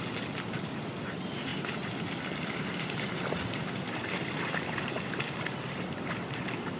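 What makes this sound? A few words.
ambience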